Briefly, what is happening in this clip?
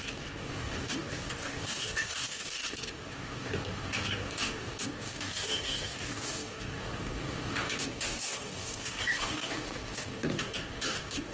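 Reverse vending machine for bottles and cans running, with bottles and cans clattering and clinking through its intake mechanism.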